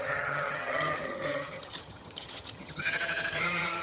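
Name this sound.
sheep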